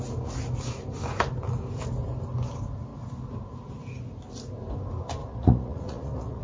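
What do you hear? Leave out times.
Paper rustling and rubbing as hands handle and press down cut-out paper pieces.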